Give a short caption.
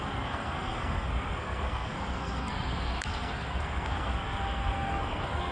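Steady outdoor rumble and hiss of wind on the microphone.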